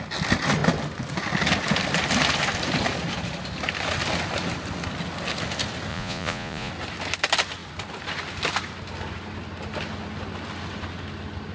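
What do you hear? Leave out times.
Excavator engine running steadily while the machine breaks up a pile of house-demolition debris.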